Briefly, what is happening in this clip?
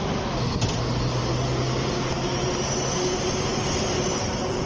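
Engine and road noise of a moving road vehicle, heard from aboard.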